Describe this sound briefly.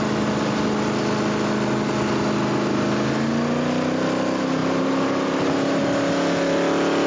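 Jet boat's engine running steadily.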